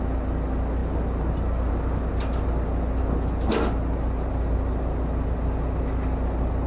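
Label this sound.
vehicle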